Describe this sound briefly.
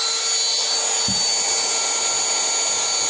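AutoBot ABV001 cordless handheld car vacuum running: its small high-speed motor whines steadily over the hiss of rushing air. A few dull knocks come from the unit being handled.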